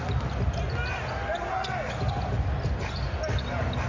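A basketball being dribbled on the hardwood court, heard over the steady noise of the arena crowd.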